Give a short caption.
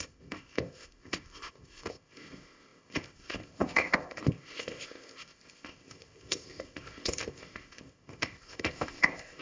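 Irregular small clicks, taps and scrapes as a radiator bleed screw is turned back in by hand to close the bleed hole after coolant has started to come out of it.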